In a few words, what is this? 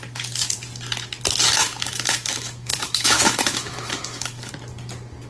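foil wrapper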